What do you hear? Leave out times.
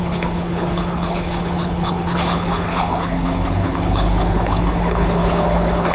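Pomeranian puppy nosing and pawing at a floor-level camera: faint scattered ticks and scrapes over a steady low hum.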